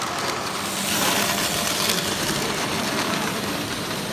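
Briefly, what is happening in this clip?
Triang TT gauge model trains running, with a low electric-motor hum that comes and goes, over indistinct background voices and steady hall noise.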